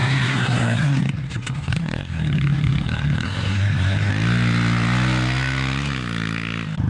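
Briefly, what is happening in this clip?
Pit bike engine revving up and easing off again and again, its pitch climbing and dropping as the rider rides the dirt track. The sound jumps abruptly several times.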